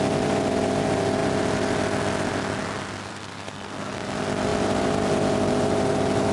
Jūrmala, Latvia, EMF at firefighters; base
slow walk with electromagnetic device Ether around Jurmala's firefighters base
Vidzeme, Latvija, 21 July 2020